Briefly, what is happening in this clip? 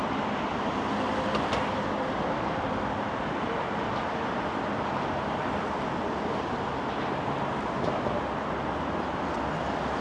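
Steady city road traffic: a continuous rush of passing vehicles with no single event standing out.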